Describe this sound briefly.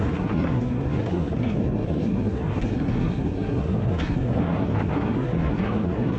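Wind buffeting the microphone of a mountain bike riding down a dirt trail, over the steady rumble of the tyres on the ground and small rattles from the bike.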